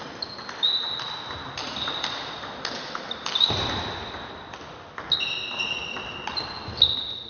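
Table tennis rally: a plastic 40+ ball clicking off bats and table in quick succession, with high ringing pings hanging on after several of the hits.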